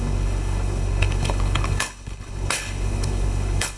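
A few sharp plastic clicks from a Blu-ray case being handled and snapped shut, the loudest about two seconds in and two more after it, over a steady low hum.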